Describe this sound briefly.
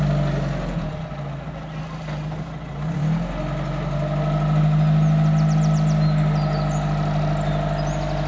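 Vintage saloon car engine running at low speed while the car manoeuvres, its revs rising and falling again several times.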